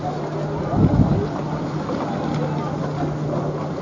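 Outdoor ambience of indistinct voices over a steady low hum, with a brief wind buffet on the microphone about a second in.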